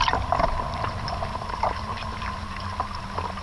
Underwater microphone in lake Baltys
Utenos apskritis, Lietuva, 7 May 2022